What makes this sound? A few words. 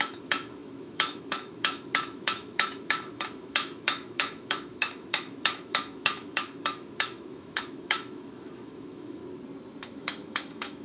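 hammer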